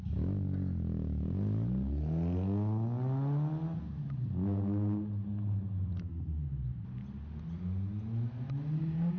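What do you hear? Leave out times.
Mitsubishi Lancer CE's four-cylinder engine running through a cannon-style exhaust with the resonator deleted. The car accelerates hard past the listener several times, its pitch climbing with the revs and dropping back at each gear change.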